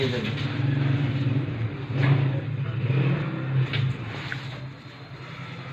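A low, steady motor hum that fades out about four and a half seconds in, with voices over it.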